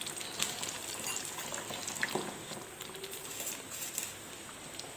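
Tapioca kurma simmering faintly in a pan, a soft bubbling with a few light clicks.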